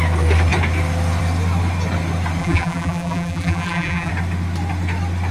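Wheeled excavator's diesel engine running with a steady low drone as the machine lifts and swings its boom and bucket.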